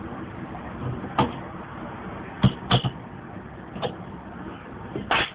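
Sharp metal clinks and knocks, about six of them, as small metal stove parts are handled and set down on a table. A steady hiss runs under them and drops away at the end.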